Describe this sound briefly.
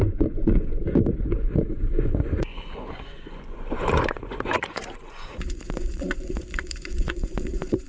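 Boat motor heard underwater through the camera housing.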